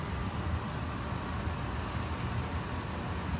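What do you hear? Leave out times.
Steady low outdoor rumble.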